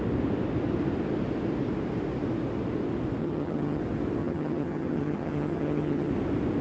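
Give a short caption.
Steady rush of surf breaking on a sandy beach.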